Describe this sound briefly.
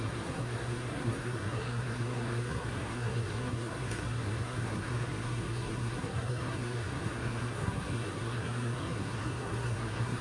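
Pork steak simmering in sauce in a nonstick frying pan, under a steady low hum with a faint hiss.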